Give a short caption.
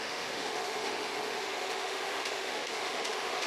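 Milling machine table moving under its power (rapid) traverse.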